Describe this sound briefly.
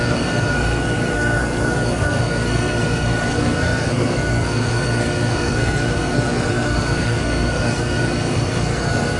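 Trane XB13 2.5-ton heat pump outdoor unit running steadily in cooling mode: its Climatuff reciprocating compressor hums under the rush of the condenser fan, with a faint steady high whine on top.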